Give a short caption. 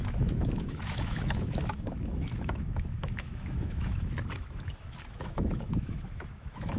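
Wind buffeting the action camera's microphone on a kayak at sea, with water sloshing and slapping against the hull.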